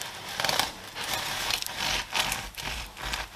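Knife sawing back and forth through the crisp crust of a still-warm pumpkin loaf: repeated rasping strokes, about three a second in the second half.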